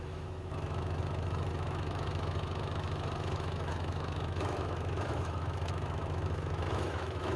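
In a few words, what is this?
wood chipper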